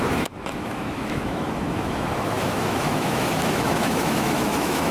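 Steady outdoor wind and water noise from waves lapping on a rocky shoreline, with wind on the microphone. The sound cuts out briefly about half a second in, then slowly grows louder.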